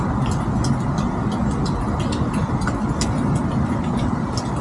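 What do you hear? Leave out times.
Chickens pecking at feed.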